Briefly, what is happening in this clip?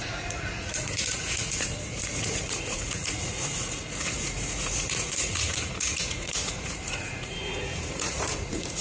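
Thin plastic flour packets crinkling and rustling in the hand as flour is shaken out of them into a steel bowl, in faint, irregular bursts.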